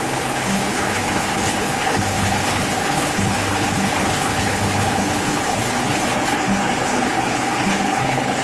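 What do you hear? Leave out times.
Compressed-air paint spray gun hissing steadily as it sprays paint onto a car's body panels.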